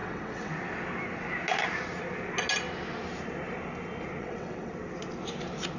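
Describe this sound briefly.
A spoon and a small glass bowl clinking.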